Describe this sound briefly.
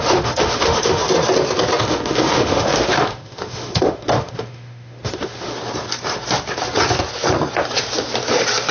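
Small cardboard mailing box being pried and torn open by hand: rapid scraping, rubbing and tearing of cardboard and tape against a wooden bench.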